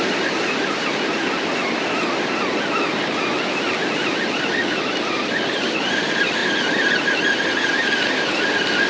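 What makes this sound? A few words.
surf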